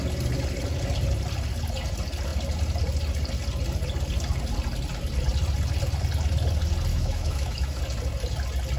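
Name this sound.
background noise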